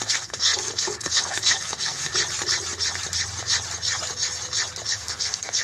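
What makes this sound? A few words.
spatula stirring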